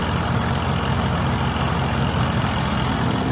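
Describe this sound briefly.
Small electric motor driving a homemade miniature wheat thresher while wheat ears are fed in. A fainter high whine comes first.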